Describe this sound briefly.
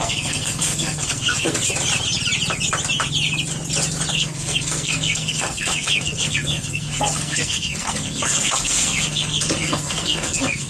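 Chickens clucking while small chicks peep continuously in short high chirps, with scattered light clicks.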